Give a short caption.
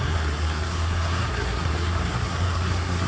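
Diesel engines of small crawler bulldozers running steadily as they push soil, a loud low hum.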